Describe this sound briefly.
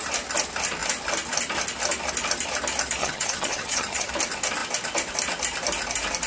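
Mechanical clock ticking fast and evenly, steady throughout.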